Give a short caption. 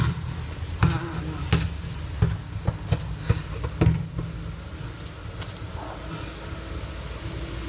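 A football knocking sharply against tiled paving and the player's body during freestyle neck-roll practice.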